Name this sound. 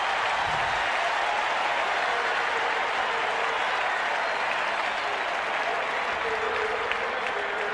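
crowd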